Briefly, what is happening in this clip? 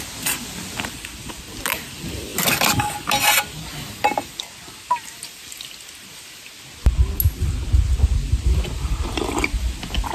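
Scattered clicks and knocks of a plastic makgeolli bottle and a small metal cup being handled as the rice wine is opened and poured.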